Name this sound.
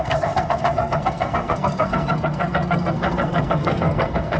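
steam locomotive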